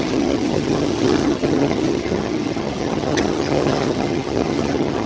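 Wind buffeting the microphone on the deck of a sailing catamaran under way, over the rush of the sea past the hulls, with a steady low hum underneath.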